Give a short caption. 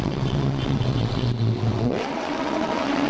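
Motorcycle engine pulling steadily in sixth gear at highway speed, one even note with wind rush, echoing off the walls of a road tunnel.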